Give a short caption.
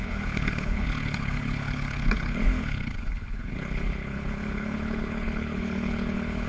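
Enduro motorcycle engine running as the bike is ridden over sand, the revs dropping and climbing back a few times as the throttle is eased and opened.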